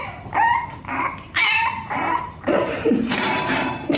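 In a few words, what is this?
dog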